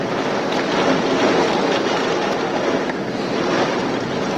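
Severe thunderstorm: strong wind and heavy rain making a steady rushing noise, swelling slightly in gusts.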